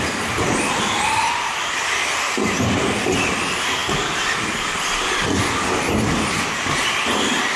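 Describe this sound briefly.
Several electric 1/10-scale RC buggies, among them a Schumacher Cat L1 with a brushless motor, racing on a carpet track: motors and drivetrains whine up and down with the throttle over tyre noise, with frequent knocks and thuds from landings and contacts, in a large hall.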